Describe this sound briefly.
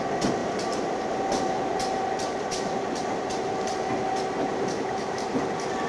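Freight train of hopper cars rolling across a steel girder bridge: steady rumble of wheels on rail with many sharp, irregular clanks and clicks from wheels over rail joints, under a steady hum.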